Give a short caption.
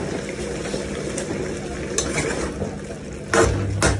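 A metal spatula stirring and scraping beef around a hot pan over a steady sizzle of frying.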